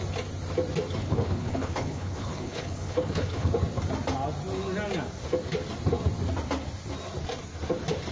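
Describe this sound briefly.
Card hot stamping machine running: a steady mechanical clatter with frequent sharp clicks and knocks as it feeds cards and foil and stamps them.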